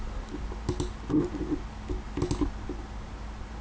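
A few faint computer mouse clicks: a couple about a second in and another pair about two and a half seconds in.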